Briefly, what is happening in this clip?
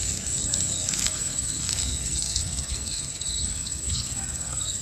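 Steady high-pitched insect trilling.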